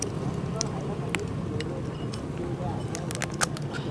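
Chopsticks and spoons clicking against ceramic bowls and plates in short, scattered clicks, over a steady low hum of street traffic and faint background chatter.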